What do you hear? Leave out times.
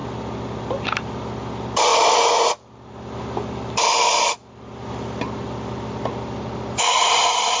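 Compressed-air siphon-cup spray gun spraying WD-40 onto a bare engine block: a long continuous hiss.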